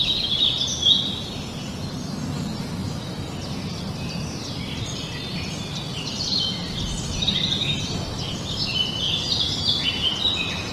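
Small birds chirping, many short overlapping calls in a steady chorus over faint background noise.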